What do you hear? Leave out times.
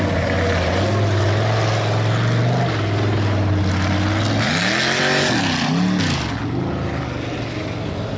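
Ford Ranger mega mud truck's engine running loud and steady.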